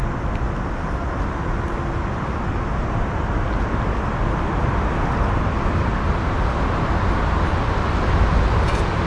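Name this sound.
road traffic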